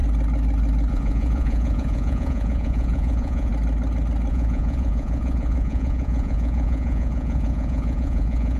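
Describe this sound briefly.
1969 Chevrolet C60 truck's engine idling steadily.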